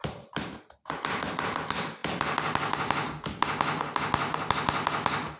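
Kitchen knife chopping raw potato into thin strips on a plastic cutting board. A few separate cuts come first, then about a second in a fast, even run of blade taps on the board.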